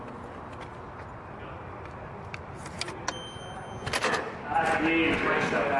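Card-access entrance door: a few clicks, then a steady high beep about a second long from the lock, then a loud clunk of the door hardware as the door opens.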